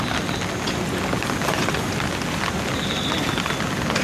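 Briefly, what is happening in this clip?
Steady rain falling, with many small drops pattering.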